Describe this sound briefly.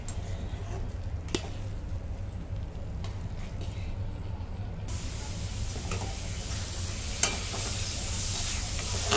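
Metal spatula stirring and scraping thick bottle gourd halwa around a metal kadhai on the flame, with scattered clicks of the spatula against the pan over a steady low hum.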